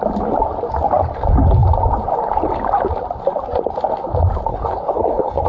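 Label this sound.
underwater ambience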